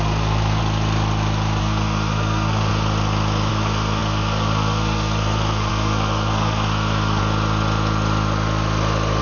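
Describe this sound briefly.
Craftsman riding mower's 19.5 HP Briggs & Stratton Turbo Cooled engine running steadily, back in running order after a bad solenoid and a faulty kill-switch wire were fixed.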